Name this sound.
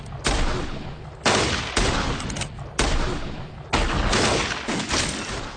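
gunfire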